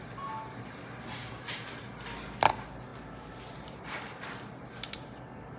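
A few faint pencil scratches on paper, then a wooden coloured pencil set down on the drawing with one sharp click almost two and a half seconds in; two small ticks follow near the end.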